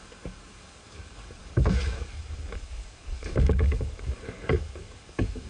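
Knocks and thumps on a plastic kayak's hull as a rod and a small crappie on the line are handled aboard: a loud thump about one and a half seconds in, a cluster of knocks near the middle, then a few single knocks.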